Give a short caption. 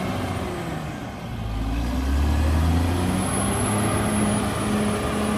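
CAT D6R XL crawler bulldozer's diesel engine working under load as the dozer pushes soil.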